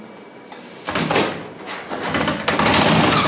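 Pull-down projection screen being tugged to release it and then rolling back up into its housing, a short sliding rattle followed by a longer, louder one that stops near the end.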